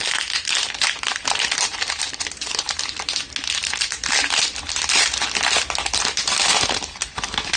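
Foil wrapper of a Yu-Gi-Oh! booster pack crinkling as it is handled and torn open by hand, in a dense run of irregular crackles.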